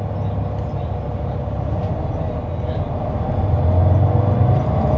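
Caterpillar C9 ACERT inline-six diesel of a 2004 Neoplan AN459 articulated bus, heard from on board, running under load; about three and a half seconds in it grows louder and rises in pitch as the bus accelerates.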